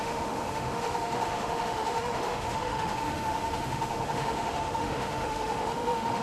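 Steady mechanical hum with a constant whine running through it, cutting off suddenly near the end.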